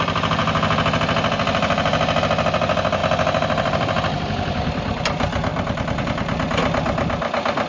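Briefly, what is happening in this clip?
Goldoni Euro 30RS tractor's 1248 cc Lombardini two-cylinder diesel engine running while the tractor is driven, a rapid, even chug.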